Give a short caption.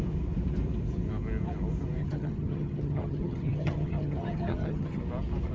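A vehicle running, heard as a steady low rumble with a faint constant hum, while voices talk indistinctly in the background.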